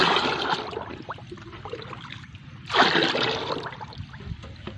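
Water pouring and sloshing into a plastic bucket of granular 14-14-14 fertilizer as a stick stirs it to dissolve, mixing a drench solution. The splashing comes in two surges, at the start and about three seconds in, each fading off.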